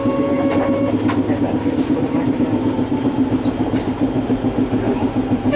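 Hankai Tramway streetcar standing with its on-board machinery running in a steady, fast-pulsing hum. A short horn toot sounds near the end.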